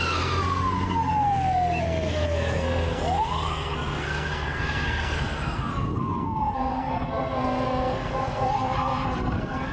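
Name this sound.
siren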